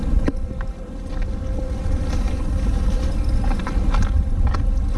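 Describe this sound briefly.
Wind rumbling on the microphone, with a steady engine hum, likely a boat out on the water, underneath and a few light knocks.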